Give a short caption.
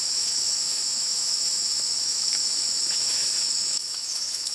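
Steady high-pitched chorus of insects, two constant shrill bands.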